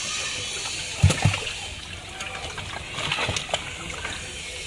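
Water sloshing and splashing as live catfish are tipped from a plastic bucket toward a metal drum, with two heavy thumps just after a second in and a few sharper knocks a couple of seconds later.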